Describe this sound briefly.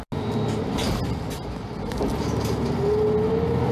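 Cabin noise inside a Kanto Railway route bus on the move: a steady engine hum and road noise.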